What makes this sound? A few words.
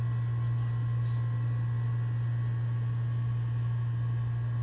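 hum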